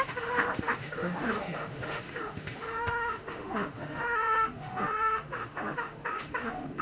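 Chickens clucking: a run of short, repeated calls.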